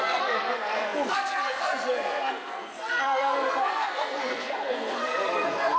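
Many voices talking and calling out over one another at once, an indistinct chatter from the children on the pitch and the onlookers, with a short lull about halfway through.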